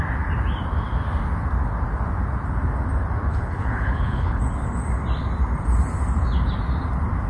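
A steady low rumble, with a few short, faint bird calls scattered through it.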